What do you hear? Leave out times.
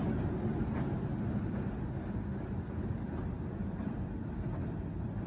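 TEM18DM diesel-electric shunting locomotive running away along the track, its low engine rumble and wheels on the rails fading steadily, with a few faint clicks from the rails.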